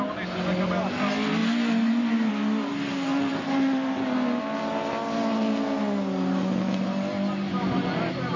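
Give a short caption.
Autograss race car engines running hard, the notes rising and falling as the cars lift for the corners and accelerate again, with several engines heard at once.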